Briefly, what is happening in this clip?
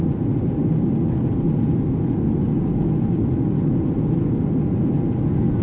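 Cabin noise of a Boeing 777-200 airliner in flight, heard from a window seat by the wing: a steady, loud, low noise of the engines and rushing air, with a thin steady hum above it.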